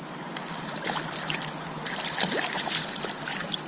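A hooked walleye splashing and sloshing at the surface as it is drawn in to the bank, a scatter of small, irregular splashes over a steady wash of water.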